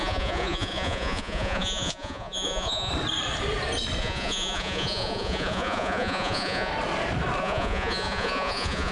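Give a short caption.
Sounds of a basketball game in a gym: the ball bouncing on the hardwood court, sneakers squeaking in short high chirps, and players and spectators calling out, all echoing in the large hall.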